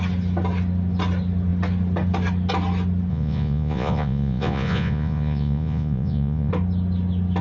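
Dishes and utensils clinking and knocking in irregular single strokes, the loudest a little under two and a half seconds in, over a steady low hum.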